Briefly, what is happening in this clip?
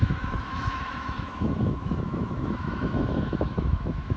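Helicopter circling overhead: a steady drone with a faint high turbine whine.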